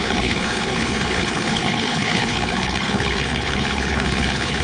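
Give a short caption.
Ford V8-based combination engine of a 1948 Schramm Model 60 crawler compressor running steadily, four of its cylinders firing and four working as the air compressor.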